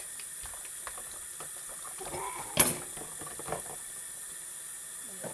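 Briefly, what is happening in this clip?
Dishwashing in a kitchen sink: dishes and utensils splashing in soapy water and knocking together, over a steady hiss.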